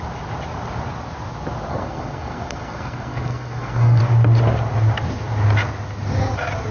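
A low steady motor hum that swells for about two seconds midway, with a few faint clicks of small plastic wiring parts being handled.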